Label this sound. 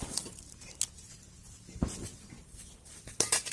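water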